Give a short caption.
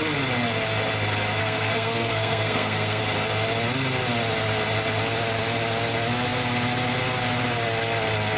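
Two-stroke chainsaw mounted on a homemade firewood processor, running at high revs and bucking a log.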